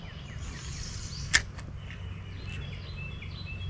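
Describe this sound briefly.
Outdoor ambience.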